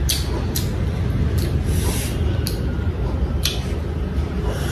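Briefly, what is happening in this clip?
Eating sounds: chopsticks clicking against a small ceramic rice bowl, with chewing, in a dozen or so separate sharp clicks over a steady low background rumble.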